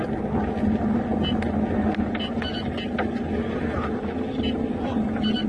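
Steady road and engine noise of a car driving at highway speed.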